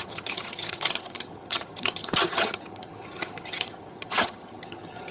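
Foil wrapper of a Pokémon trading card booster pack crinkling as it is opened: a run of sharp crackles, with louder ones about two and four seconds in.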